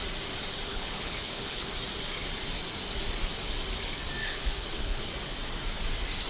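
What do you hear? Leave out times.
Steady high-pitched insect chorus.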